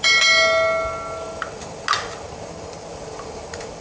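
Stainless-steel idiyappam press clanging once against a steel dish, ringing clearly for about a second and a half before being cut short, followed by a light knock about two seconds in.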